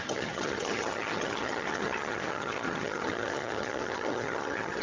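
Audience applauding: many people clapping at once, starting suddenly and holding steady.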